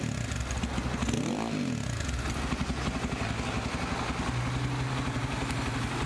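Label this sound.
motorcycle engine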